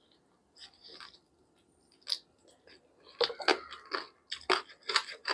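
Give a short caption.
A man chewing a mouthful of chicken curry eaten by hand.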